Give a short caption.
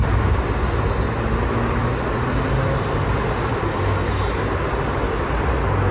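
City road traffic.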